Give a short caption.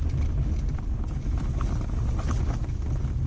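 Off-road vehicle driving along a sandy dirt wash: a steady low rumble of engine and tyres on dirt, with wind noise on the microphone, and a few faint rattles and ticks.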